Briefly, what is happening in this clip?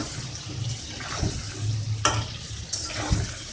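Potato chunks sizzling as they fry in oil in a steel kadai, with a metal spatula scraping and clinking against the pan as they are stirred, a few sharp clinks standing out.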